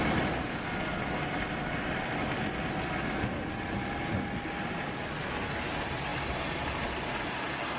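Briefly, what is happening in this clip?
Steady wind and sea noise aboard a sailing catamaran in strong wind.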